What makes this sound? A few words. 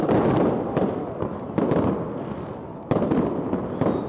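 fireworks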